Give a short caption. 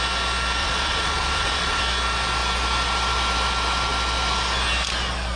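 Electric heat gun running steadily, a rush of air with a constant whine, heating a solder sleeve to melt its solder ring onto the wrapped shield-drain braid of shielded CAN bus wire.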